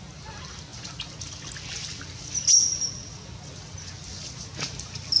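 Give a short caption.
Infant long-tailed macaque giving short, high-pitched squeaks.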